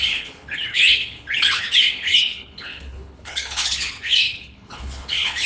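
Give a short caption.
Budgerigar chatter: a fast, unbroken stream of squawks, chirps and warbling.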